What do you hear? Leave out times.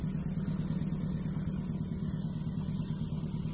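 Diesel-electric locomotive hauling a passenger train approaches.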